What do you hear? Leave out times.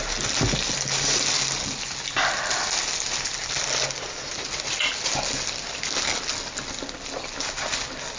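Eating sounds: wet chewing and slurping of spicy instant noodles and roast chicken, with crackly mouth noise and a few small clicks.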